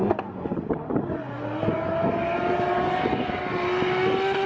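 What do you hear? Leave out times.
Drift cars' engines revving hard while the tyres squeal through a slide.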